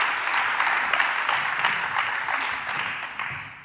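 Audience applauding, the clapping thinning and fading out over the last second or so.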